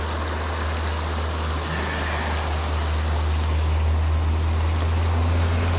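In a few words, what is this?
stream, vehicle engine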